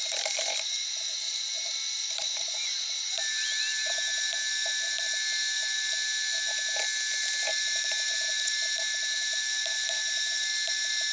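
Light clicks and taps of thin laser-cut plywood parts being handled and pressed together, over a steady high-pitched electrical whine. A further whining tone joins about three and a half seconds in.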